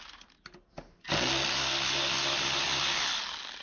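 Power drill spinning a 5/16-inch socket on an extension to back out the small bolts holding the outboard water pump's top cover. Its run stops right at the start, a couple of clicks sound in a brief lull, then the drill spins up again about a second in, runs steadily and winds down near the end.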